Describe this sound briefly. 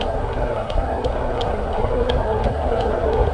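A car driving along a road, giving a steady rumble of road and engine noise.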